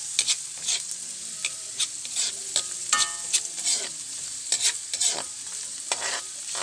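Minced garlic sizzling in oil in a metal wok, with a metal ladle scraping and clinking against the pan as it is stirred.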